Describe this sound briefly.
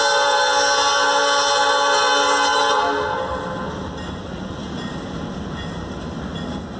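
Norfolk Southern diesel locomotive's air horn sounding the grade-crossing signal: long, long, short, long blasts.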